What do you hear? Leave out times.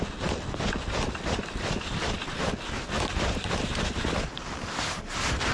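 Wind buffeting the microphone in an uneven low rumble.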